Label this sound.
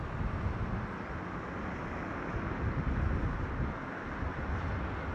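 jet engine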